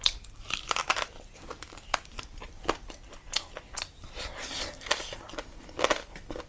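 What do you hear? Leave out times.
Close-up eating sounds of rice and chicken eaten by hand.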